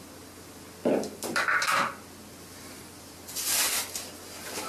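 Small electric-bike kit parts being handled and set down on a cardboard box: a quick run of clicks and clatter about a second in, then a soft rustle of plastic packaging near the middle.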